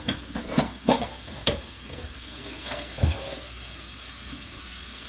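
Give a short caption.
Seasoned dried pumpkin strips sizzling in a nonstick wok over a high gas flame, with scattered knocks and scrapes of a wooden spatula stirring them against the pan.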